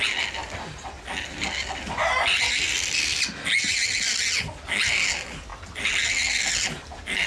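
A piglet squealing in a string of long, high-pitched cries with short breaks between them, in distress at being held.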